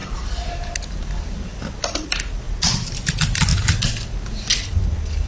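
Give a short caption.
Computer keyboard typing: a few separate key clicks early on.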